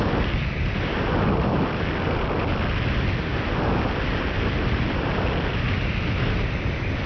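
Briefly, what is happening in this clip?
Wind blowing across the microphone: a loud, steady rumbling rush that swells and eases a little without a break.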